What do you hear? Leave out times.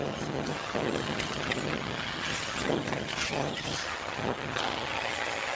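Hockey play: skates scraping and a handful of sharp stick-and-puck clacks, over a steady low hum.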